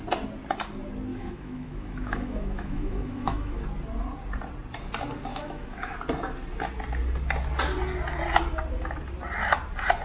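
Scattered light clicks and taps of hands handling a small plastic novelty radio built like a 1982 Coca-Cola vending machine, turning it over and fingering its thin metal antenna.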